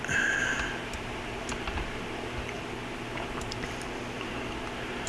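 Scattered light clicking at a computer, about half a dozen separate clicks in the second half, over a faint steady room background, with a short faint tone near the start.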